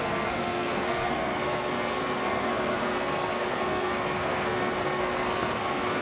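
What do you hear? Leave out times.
Mack garbage truck's diesel engine running loud and steady.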